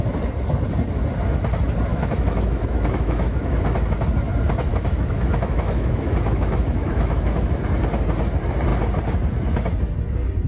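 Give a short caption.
A Keio Electric Railway electric train running on the rails, a loud, steady rumble with repeated clicks of the wheels over the track.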